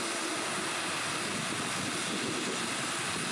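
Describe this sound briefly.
Pyrotechnic ground fountains ('volcanoes') hissing steadily as they spray sparks.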